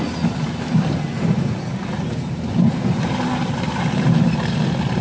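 Car engine and tyre noise heard from inside the cabin while driving along a rutted, snowy dirt track: a steady, uneven low rumble, with one brief knock a little past the middle.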